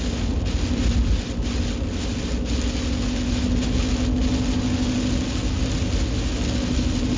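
Steady road and engine noise heard inside a truck's cab while driving in the rain: a low rumble with a steady hum and an even hiss of wet tyres and rain.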